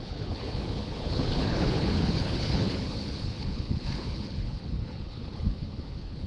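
Ocean surf washing over rocks, swelling about one and a half seconds in and easing off, with wind rumbling on the microphone.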